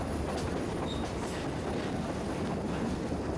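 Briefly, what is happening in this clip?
Passenger train running along the track, heard from a carriage window: a steady rumble of wheels on rails with scattered clicks.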